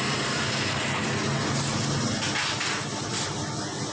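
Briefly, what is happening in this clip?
A vehicle engine running steadily with a low rumble, with a few sharp metallic clicks over it.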